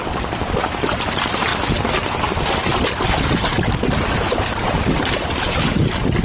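Seawater sloshing and lapping among concrete breakwater blocks, with wind buffeting the microphone and scattered light taps.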